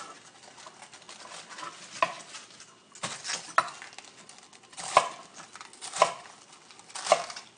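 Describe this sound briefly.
Kitchen knife chopping bok choy on a cutting board.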